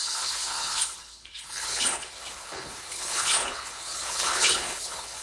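Aurora slot car running laps on a small oval track: the high, buzzy whir of its tiny electric motor and pickups on the rails, swelling and fading about every second and a half as the car comes round.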